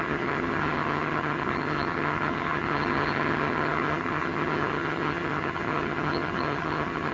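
Steady distant city hum heard from high up, with faint short high bird chirps coming in pairs a few times.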